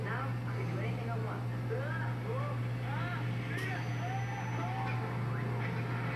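Dialogue from a wall-mounted television heard across the room over a steady low hum, with a single sharp click about three and a half seconds in.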